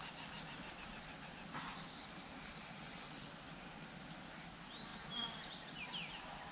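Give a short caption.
Steady chorus of trilling insects, a continuous high-pitched buzz that holds without a break, with a few faint short chirps now and then.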